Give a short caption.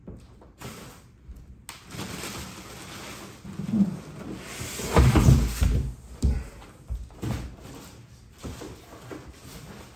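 A cardboard shipping box and its foam packing being handled as a monitor is unpacked.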